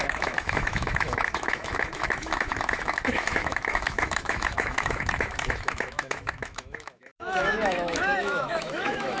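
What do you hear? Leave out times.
Percussion for a traditional folk dance.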